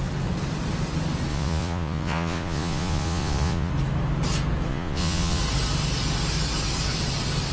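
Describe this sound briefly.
Heavy truck diesel engine running steadily, with a hiss of air that swells and drops several times over it.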